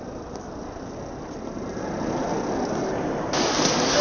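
Steady rumble and hiss of a large hall full of visitors. It sounds muffled at first, then turns abruptly brighter and fuller about three and a half seconds in.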